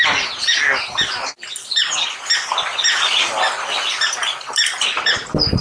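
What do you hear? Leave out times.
African wild dogs giving their high-pitched twittering chirps over and over while they tug at a kill.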